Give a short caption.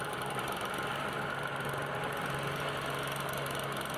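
Petrol-engined vibratory plate compactor running steadily as it is pushed over newly laid concrete interlocking pavers.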